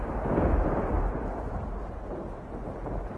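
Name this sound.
rumble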